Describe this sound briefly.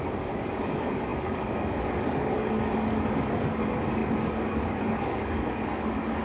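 Running noise of a JR 205 series 600 electric train with field-added excitation control, heard inside the carriage while it travels at speed: a steady rumble from wheels and track.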